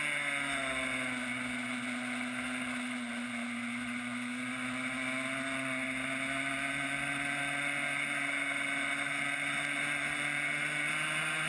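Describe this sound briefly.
Yamaha YZ85 two-stroke single engine in a Honda RS125 race bike running at high revs on track, its pitch rising and falling with the throttle.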